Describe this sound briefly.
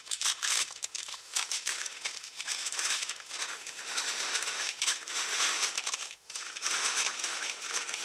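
Battery-powered TOMY toy trains running on plastic track: irregular clicking and rattling of the wheels and track.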